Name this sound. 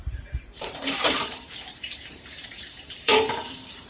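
pouring liquid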